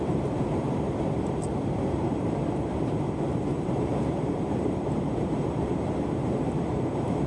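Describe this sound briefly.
Steady rumble of cabin noise inside a Boeing 737-800.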